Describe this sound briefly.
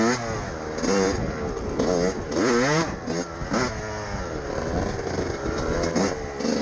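A 2000 Yamaha YZ125's two-stroke single-cylinder engine, heard from on the bike, revving up and dropping back again and again as it is ridden through the gears on a trail.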